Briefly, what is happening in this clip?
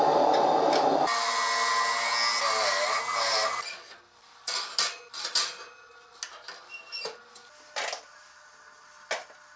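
Gas forge burner running with a steady roar while a file-steel chisel heats to quenching temperature.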